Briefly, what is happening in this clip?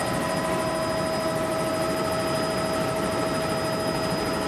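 Helicopter in flight heard from inside its cabin: a loud, steady drone of engine and rotors with constant high whining tones over it.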